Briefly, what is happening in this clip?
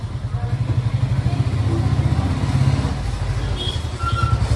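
A motorcycle engine running close by, a steady low chugging.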